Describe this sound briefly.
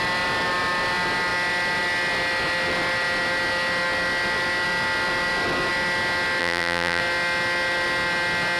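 Model aircraft's motor and propeller, heard from a camera mounted on the plane in flight.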